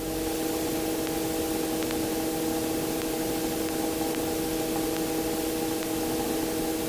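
Steady cabin noise of a Robinson R44 helicopter in low, slow flight: a loud, even hiss with several steady hums under it and a faint click now and then.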